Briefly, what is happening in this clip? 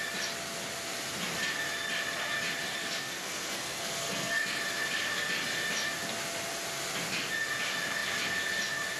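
Woodworking panel machinery running with its dust extraction: a loud steady hiss of rushing air.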